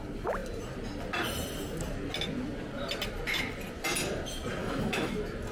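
Cutlery and dishes clinking on a table: about five sharp clinks with short ringing, the loudest about three and a half seconds in, over a steady background murmur.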